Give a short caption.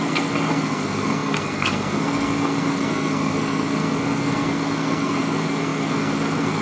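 JCB backhoe loader's diesel engine running steadily while the backhoe arm digs, its pitch stepping slightly up and down a few times. A few faint clicks come through over the engine.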